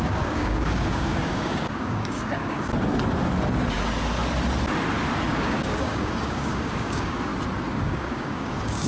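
Outdoor street ambience: a steady traffic rumble with low, indistinct voices. A few brief rustles come from the paper poster being handled against the hoarding, and someone says "thank you" at the very end.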